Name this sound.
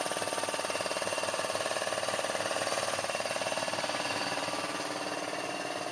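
air compressor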